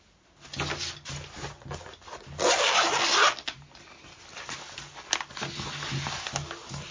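Zipper of a fabric tennis racket cover being pulled open in several strokes, with rustling of the cover as it is handled; the longest, loudest zip comes about two and a half seconds in.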